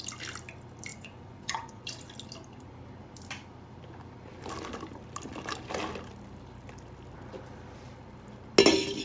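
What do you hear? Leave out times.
Light taps and small splashes in a stainless steel pot of water.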